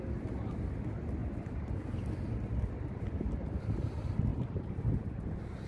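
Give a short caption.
Wind buffeting the microphone outdoors: a steady, loud low rumble.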